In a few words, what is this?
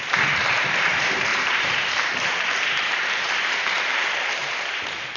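audience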